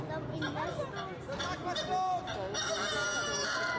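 A person's voice calling out in shifting, gliding cries, ending in one long, high held cry from about three seconds in.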